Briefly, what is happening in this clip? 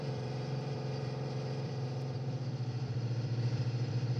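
Romanian 060-EA electric locomotive standing with its pantograph raised, its auxiliary machines (air compressor and ventilation blowers) running with a steady low hum.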